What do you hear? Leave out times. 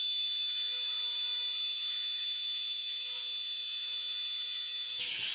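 Belt-driven multi-blade circular rip saw running.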